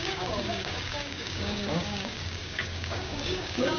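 Swordtip squid sizzling on a hot griddle, with a steady frying hiss. A metal spatula scrapes and clicks against the plate a few times as the squid is pushed and turned.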